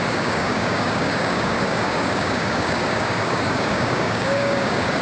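White water rushing over a wide series of rock ledges at a cascading waterfall: a loud, steady, unbroken rush.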